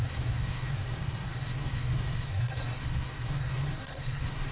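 Computer mouse clicking: a pair of short clicks about two and a half seconds in and another pair about a second later, over a faint steady low hum.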